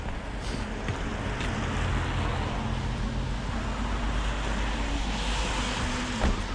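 A motor vehicle's engine running with a steady low hum over road noise, and one sharp knock about six and a half seconds in.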